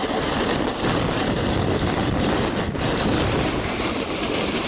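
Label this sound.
wind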